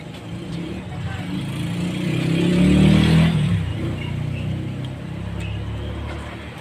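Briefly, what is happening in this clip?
A motor vehicle passing close by.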